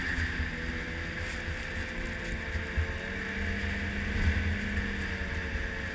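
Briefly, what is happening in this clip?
Yamaha snowmobile engine running at steady trail speed.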